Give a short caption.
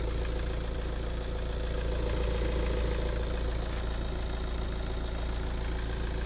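Tata Safari DICOR 2.2 four-cylinder common-rail turbo-diesel idling steadily with the bonnet open. The owner presents it as a healthy, well-maintained engine: no knocking, no misfire, no hunting.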